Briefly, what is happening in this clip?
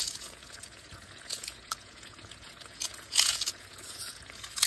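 Fresh green stalks snapped by hand, a handful of short crisp snaps.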